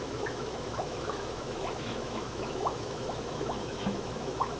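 Aquarium water bubbling steadily, with scattered small plinks and trickles as a plastic cup of acclimation water is tipped into the fish tank.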